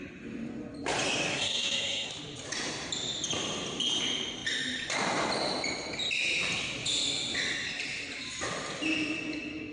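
Badminton doubles rally: rackets striking the shuttlecock in a string of sharp hits, roughly one a second, starting about half a second in, with short high squeaks from shoes on the court mat between strokes. The hits ring in a large hall.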